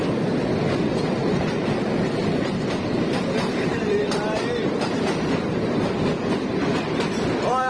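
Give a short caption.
Narrow-gauge toy train running through a long rail tunnel: a loud, steady roar of wheels on rails, enclosed by the tunnel walls.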